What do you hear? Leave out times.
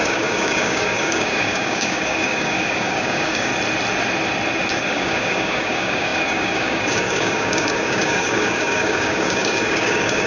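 Electric air blower feeding a charcoal forge fire.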